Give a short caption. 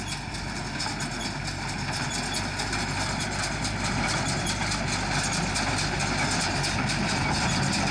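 Tractor diesel engine running while towing a small square baler that picks up and bales straw.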